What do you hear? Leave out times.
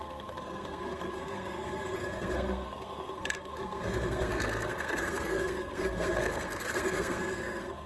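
Wood lathe motor running with a steady hum and whine while a hand-held turning chisel scrapes and cuts into the inside of a spinning wooden vessel. The cutting noise drops out briefly a few times.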